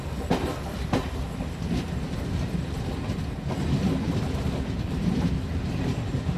Kampur Station
Ambiance gare centrale de Kampur
Uttar Pradesh, India, 14 March 2003, 17:00